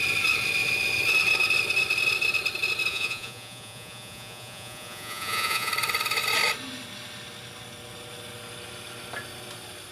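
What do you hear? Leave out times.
A power tool working wood: a steady whine that swells in three stretches.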